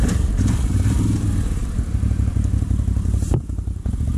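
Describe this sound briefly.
CFMoto 850 XC ATV's V-twin engine revving as its wheels spin in deep snow, the machine stuck.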